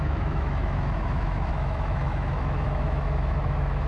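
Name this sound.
engine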